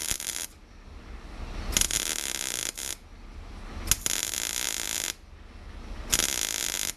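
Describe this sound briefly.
Electric arc welder crackling in bursts as a weld blob is built up on a broken exhaust stud in an LSX cylinder head.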